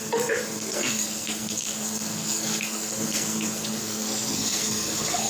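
Cumin seeds, chopped garlic and green chillies sizzling in hot ghee in a kadai, a steady hiss with many small crackles as the seeds splutter.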